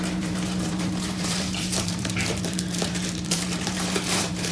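Plastic bag wrapping crinkling and rustling in the hands as it is pulled off a wallet, in short irregular bouts, over a steady low hum.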